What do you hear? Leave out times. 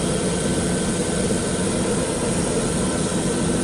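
Steady mechanical drone of a running motor.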